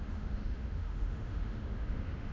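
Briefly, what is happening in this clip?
Outdoor park ambience: a steady low rumble with a few faint, short bird chirps scattered through it.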